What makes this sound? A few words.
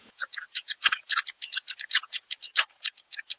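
computer mouse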